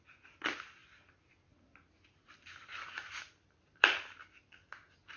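Packaging on a small wooden brush being torn and picked open: a few separate rips and crinkles, with the sharpest rip about three and a half seconds in.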